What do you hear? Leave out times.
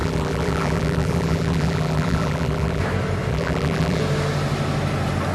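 Engines of a concrete mixer pump and the truck mixer feeding it, running steadily.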